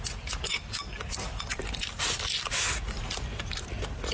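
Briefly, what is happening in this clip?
Close-mic eating sounds.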